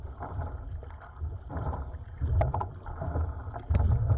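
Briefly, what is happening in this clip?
Outrigger canoe paddling heard from a camera on the hull.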